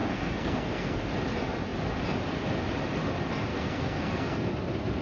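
Long subway escalator running under load, a loud steady mechanical rumble and clatter heard from a rider's position on the steps.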